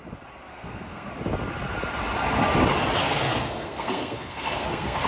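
DSB IC4 (Litra MG) diesel multiple unit running through the station, its rumble swelling to a peak about two and a half seconds in and easing near the end, with wheels clattering over rail joints.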